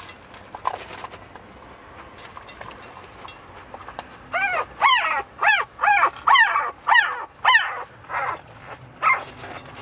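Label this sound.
puppy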